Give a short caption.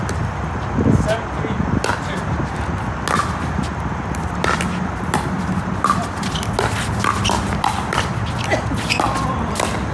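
Pickleball rally: sharp pops of paddles striking the hollow plastic ball, about a dozen of them.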